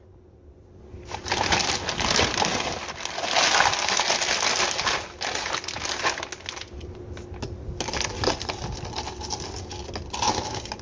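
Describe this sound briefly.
A plastic bag of frozen mixed fruit crinkling as chunks of strawberry, peach, mango and pineapple are tipped and scooped into a plastic blender cup.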